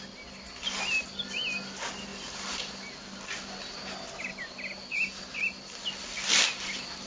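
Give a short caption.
Small birds chirping in short whistled notes with quick pitch slides, over a steady high insect buzz. A few brief noisy sounds break in.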